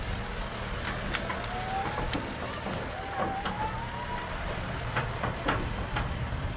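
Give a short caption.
John Deere tractor engine running steadily under load while the tipping trailer's hydraulics work.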